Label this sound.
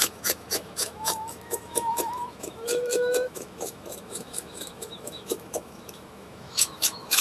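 knife scaling fish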